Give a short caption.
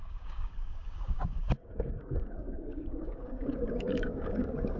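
Water gurgling and sloshing close to the microphone, with many scattered knocks and clicks.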